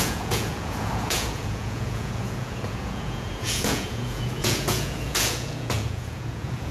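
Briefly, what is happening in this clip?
Boxing gloves striking focus mitts: sharp slaps, singly and in quick combinations of two or three, with short pauses between, over a steady low hum.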